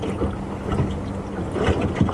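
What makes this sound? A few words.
boat engine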